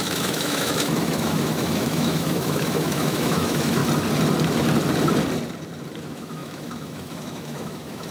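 Roller mill running, its fluted rolls grinding corn kernels into meal, as a steady mechanical noise. It cuts off about five and a half seconds in, leaving a much quieter steady background.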